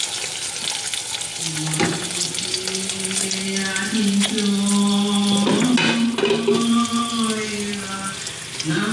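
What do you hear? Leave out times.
Eggs sizzling in hot oil in a nonstick frying pan, with a wooden spatula scraping and knocking against the pan now and then.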